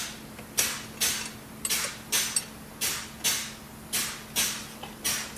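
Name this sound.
ratcheting wrench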